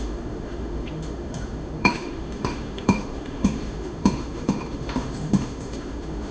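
Metal fork clinking against a bowl while scooping up ramen noodles. The sharp clinks come about every half second, starting about one and a half seconds in.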